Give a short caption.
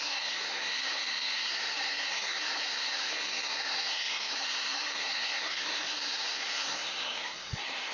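Black & Decker heat gun running steadily, a rush of blowing air over a steady hum, heating heat-shrink tubing.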